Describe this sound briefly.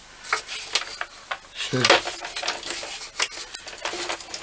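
Workshop handling noises: scattered clicks, taps and short scrapes as a steel tape measure is used on a wooden stool frame and put away.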